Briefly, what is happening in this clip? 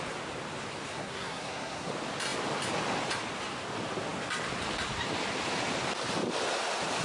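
Surf washing onto a sandy beach.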